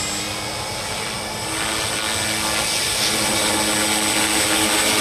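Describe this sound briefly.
Align T-Rex 450 Pro electric RC helicopter in flight: a steady high whine from the motor and rotors. Several rushing blade swells rise and fall as it manoeuvres and passes.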